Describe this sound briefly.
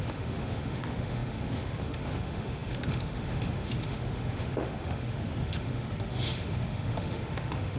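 Chewing mouthfuls of fried noodles, with a few short clicks of a metal spoon and fork against a plastic food container, over a steady low hum.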